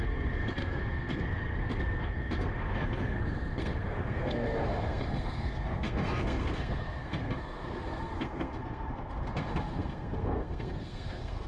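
Mountain coaster sled running along its steel rail: a steady rumble of the wheels on the track with a constant high whine and irregular clicks. Brief squealing glides about four and a half seconds in and again later, and the sound eases a little in the last few seconds.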